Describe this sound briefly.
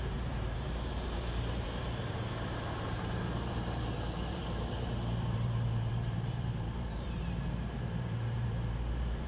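CrossCountry Voyager diesel multiple unit standing at a platform with its underfloor diesel engines idling.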